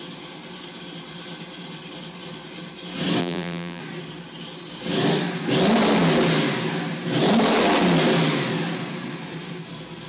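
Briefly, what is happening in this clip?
Chevrolet 350 small-block V8 in a pro-street S-10 pickup idling.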